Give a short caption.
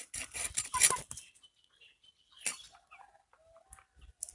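Snakehead fish being scaled and cut against the fixed upright blade of a bonti: short, sharp scraping strokes in several bursts.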